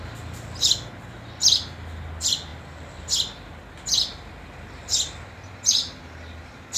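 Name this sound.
sparrow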